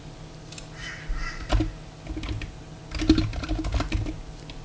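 Computer keyboard typing in two short bursts, about one and a half seconds in and again around three and a half seconds in, over a faint low hum.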